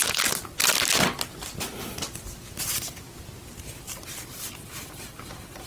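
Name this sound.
foil wrapper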